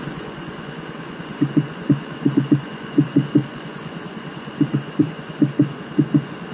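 Irregular dull knocks on the wooden bird feeder, often in quick pairs and threes, about twenty of them, with a few sharper clicks near the end.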